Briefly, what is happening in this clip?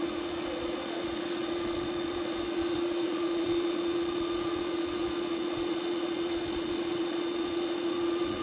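Ninja Creami ice cream maker running its Sorbet program, its motor spinning the paddle through a tub of frozen soft drink with a loud, steady, even-pitched hum.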